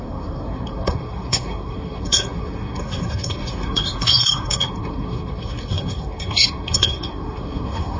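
Fork and knife clinking against a ceramic plate while cutting a slice of pizza: scattered light clicks, with a cluster of them about halfway through.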